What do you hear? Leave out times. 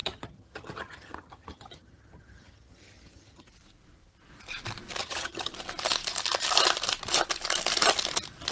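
A baseball card pack's wrapper being torn open and crinkled by gloved hands.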